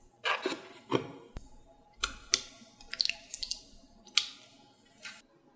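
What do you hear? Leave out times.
Raw chicken breasts set down into a small saucepan.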